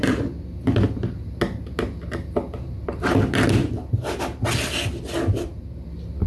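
Handling clicks and knocks of a plastic solderless breadboard with a screwed-on back plate being turned over and set down on a cutting mat, with a screwdriver in hand, loudest about three to three and a half seconds in. A short scrape follows about a second later.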